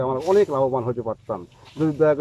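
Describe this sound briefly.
Only speech: a man talking in Bengali in short phrases with brief pauses.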